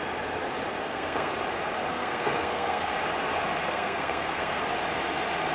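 Amphibious excavator's diesel engine running steadily under working load while the arm swings and digs, a continuous mechanical drone.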